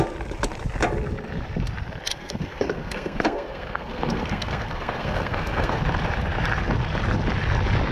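Mountain bike rolling over a gravel track: tyres crunching on loose stones with sharp clicks and rattles from the bike, and wind buffeting the microphone, building to a louder rumble in the second half as speed rises.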